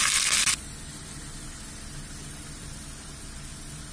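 Sliced shallots, curry leaves and dried red chillies sizzling and crackling in hot oil for under a second, then cut off abruptly, leaving a faint steady hiss.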